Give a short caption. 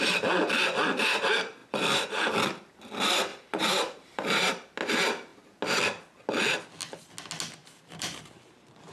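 Wood rasp scraping the tenon end of a new wooden chair rail, shaping its taper.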